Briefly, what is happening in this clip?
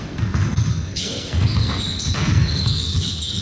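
A basketball bouncing on a gym floor during a game.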